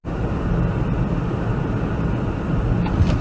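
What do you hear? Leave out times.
Road and engine noise from a moving car.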